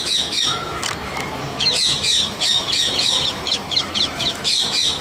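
A bird calling in quick runs of short, high chirps, about three or four a second, in three bouts with short pauses between them.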